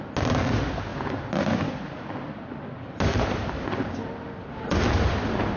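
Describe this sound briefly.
Aerial firework shells bursting.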